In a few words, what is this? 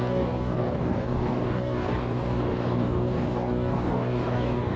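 dirt bike engine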